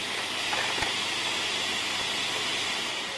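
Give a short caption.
Bosch GS-50 Power Animal cylinder vacuum cleaner running.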